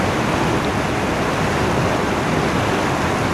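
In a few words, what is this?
running water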